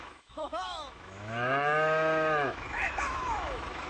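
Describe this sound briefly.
Tractor engine running steadily, broken off by several sudden cuts.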